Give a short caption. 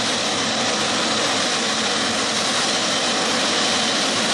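Boeing 777-300ER's twin GE90-115B turbofans at taxi idle as the airliner rolls slowly: a steady jet whine over a broad hiss, holding an even level throughout.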